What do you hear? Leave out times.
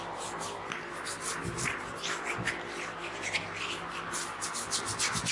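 Fingertips rubbing rapidly over a man's ear and the hair around it, a quick scratchy back-and-forth close to the microphone.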